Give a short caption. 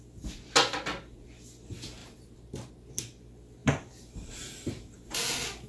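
Scattered light clicks and knocks of casino chips and dice being handled on a felt craps table.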